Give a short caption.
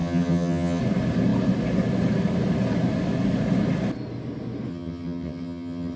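Steady low machine hum with a few light clinks of metal tongs against a ceramic plate.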